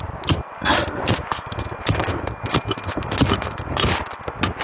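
A small hand digging tool chopping and scraping into dry, grassy soil, about ten irregular strokes, as a metal-detector target is dug out.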